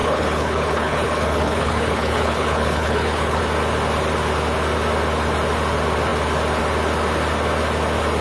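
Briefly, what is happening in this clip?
Cessna 152's four-cylinder Lycoming O-235 engine and propeller running steadily in flight, heard from inside the cockpit.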